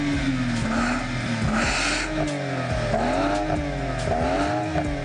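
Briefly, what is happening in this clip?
BMW F10 engine revved repeatedly through its remote-controlled valve exhaust.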